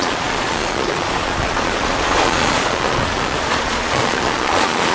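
Steady rushing of sea and wind, an even noise with no distinct event in it.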